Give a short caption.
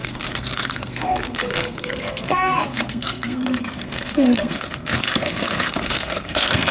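Wrapper of a 2017 Topps Gypsy Queen baseball card pack torn open and crinkled by hand.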